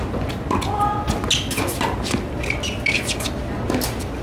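Tennis practice rally on a hard court: a string of sharp racquet strikes and ball bounces, the loudest about one and a half seconds in, with faint voices behind.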